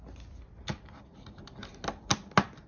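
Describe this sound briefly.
Plastic LEGO pieces being handled and clicked together, with the paper pages of an instruction booklet rustling as they are turned.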